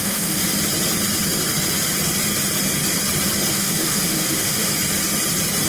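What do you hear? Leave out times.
Bathroom tap running steadily into the sink.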